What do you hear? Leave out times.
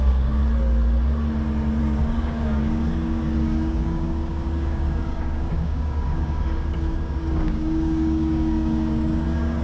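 Caterpillar excavator's diesel engine and hydraulics running steadily, heard from inside the cab, with a deep rumble and a steady whine. The pitch sags briefly a handful of times as the arm works.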